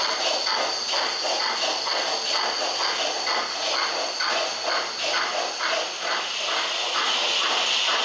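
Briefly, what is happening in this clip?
Gauge 1 model BR 94 steam tank locomotives chuffing in a quick, even rhythm.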